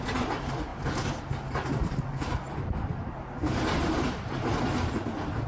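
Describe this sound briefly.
A heavy engine running steadily at a low hum.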